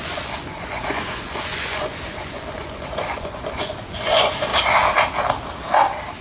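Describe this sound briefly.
Paper cup and string being handled as a knot is tied.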